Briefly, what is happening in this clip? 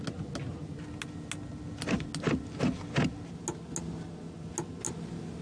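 Audi A8L electric window motor running as the door glass moves.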